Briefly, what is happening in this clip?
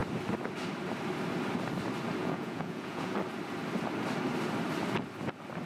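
A tornado's wind, a loud steady rush with a deep rumble, broken by a few sharp knocks and clatters.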